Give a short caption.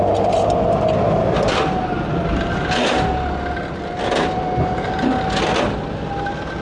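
Running noise of a moving vehicle heard from on board.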